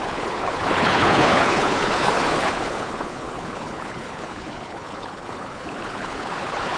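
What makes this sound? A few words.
ocean waves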